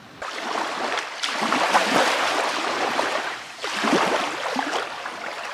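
Small waves washing up a sandy beach, the thin water fizzing over the sand. It starts suddenly under half a second in and comes in two surges, the second peaking near the end.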